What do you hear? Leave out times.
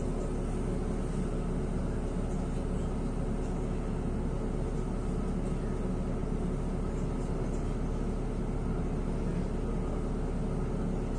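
Steady engine drone and cabin hum heard from inside a NefAZ 5299 city bus as it idles and creeps forward slowly in traffic.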